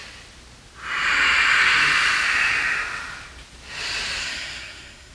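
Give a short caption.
A man breathing deeply and audibly: three long, louder breaths alternating with two shorter, quieter ones, paced slowly through the held yoga stretch.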